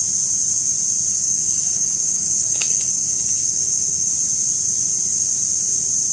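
Steady high-pitched insect chorus droning without a break over a low background rumble, with a single sharp click about three seconds in.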